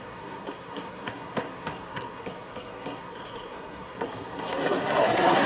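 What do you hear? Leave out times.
Janome Jem Platinum 760 electric sewing machine sewing straight stitch in a short run.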